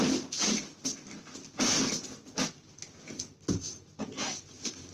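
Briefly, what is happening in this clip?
Plastic wrapping and a cardboard carton rustling and crinkling in irregular bursts as the box is slid up off a plastic-wrapped folding metal bed.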